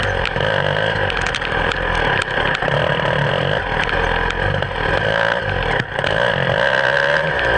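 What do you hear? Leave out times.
Beta 300 RR two-stroke enduro motorcycle engine running hard under constantly changing throttle, revving up and down, with frequent knocks and rattles as the bike goes over the bumps.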